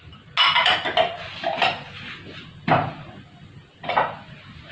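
Kitchen containers and a plastic blender jug being handled: a sharp, ringing clink about half a second in, then a few lighter knocks and clatters. The blender motor is not running.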